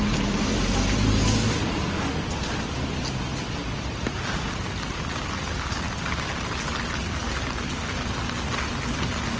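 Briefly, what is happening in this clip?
Steady hiss of rain falling on the street.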